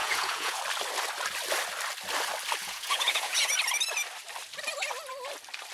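Water splashing and trickling, then several short, high, wavering animal calls from about three seconds in, with more near the end.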